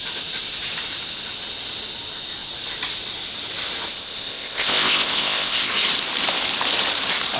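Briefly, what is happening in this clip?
Insects buzzing steadily in an even high tone.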